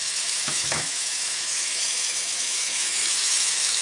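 Tap water running in a steady hiss over a laptop heatsink held under the stream in a stainless steel sink, flushing wet dust out of the fins. A couple of light knocks come about a second in.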